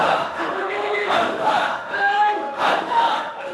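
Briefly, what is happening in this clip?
A large group of men chanting loudly and rhythmically together in Sufi dhikr, many voices overlapping in a steady, pulsing chorus.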